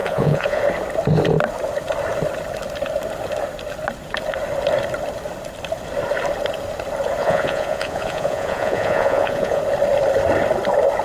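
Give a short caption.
Muffled underwater rush and gurgle heard through a submerged camera moving over the reef, with a few sharp knocks.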